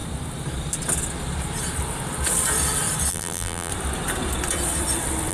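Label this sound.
knife chopping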